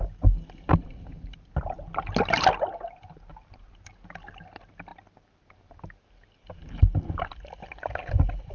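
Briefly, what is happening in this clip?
Water sloshing and bubbling around a submerged camera, heard muffled from underwater, with irregular low knocks.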